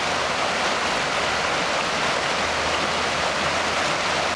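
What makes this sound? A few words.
stream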